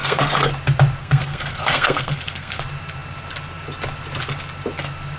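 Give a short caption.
Trading card boxes and packs being handled and opened: scattered crinkles, clicks and taps coming in short clusters, over a faint steady hum.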